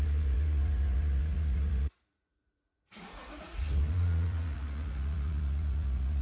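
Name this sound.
car engine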